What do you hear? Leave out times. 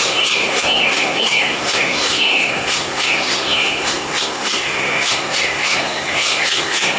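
Black woodpecker nestlings begging inside the nest cavity.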